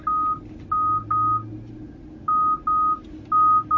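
Car's proximity (parking-sensor) warning beeping: repeated pairs of short high beeps, about one pair a second, a false alarm since nothing is near the car.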